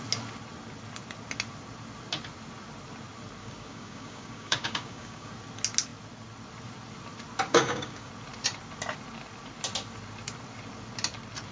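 Scattered light clicks and taps of a wooden spatula and utensils against a nonstick wok as seasonings go in and the stew is stirred, with one louder knock about seven seconds in, over a faint steady hiss.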